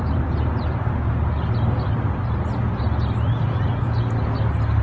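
Steady low vehicle engine rumble, with many small birds chirping high over it in short quick notes.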